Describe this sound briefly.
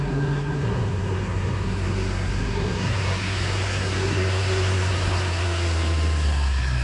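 BMW M5 F10's 4.4-litre twin-turbo V8 idling on its first run after an alternator and belt replacement.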